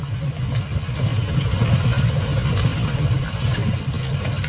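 Buffalo herd running: a steady low rumble of pounding hooves, with splashing and scattered clatter as they charge through shallow water.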